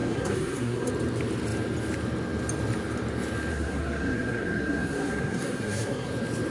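Electric blower fan of an inflatable Halloween yard decoration running steadily: a low hum with a faint thin whine over it.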